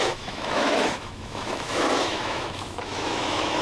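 Repeated scraping swishes, about one a second, as a heavy Sonus faber Serafino G2 floor-standing speaker is rocked corner to corner (walked) across carpet.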